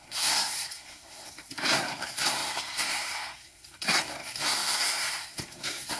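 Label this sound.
truck engine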